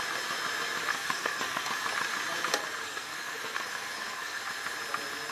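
Small Stirling engine driven as a heat pump at around 400 rpm, running steadily with a light mechanical clatter and a steady high hum. A single sharp click comes about two and a half seconds in.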